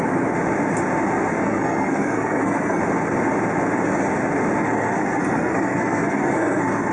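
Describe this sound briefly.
Steady cabin noise inside a Boeing 777-300ER taxiing: the drone of its GE90 engines at taxi power and the rumble of the rolling airliner, with a faint steady whine.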